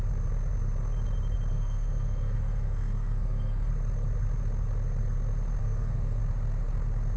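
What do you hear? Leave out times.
Skid steer engine idling steadily with a low, even drone, with a faint high tone coming and going several times.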